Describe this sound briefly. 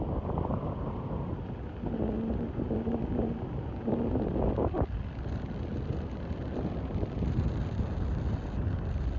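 Wind buffeting the microphone over the road noise of a slowly driving vehicle, heard from inside the cab.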